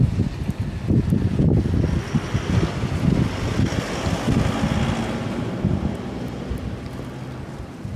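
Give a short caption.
Wind buffeting a phone's microphone in irregular low gusts.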